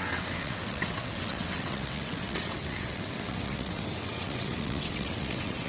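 Outdoor ambience: wind rumbling unevenly on the microphone over a steady rush, with a few faint bird chirps.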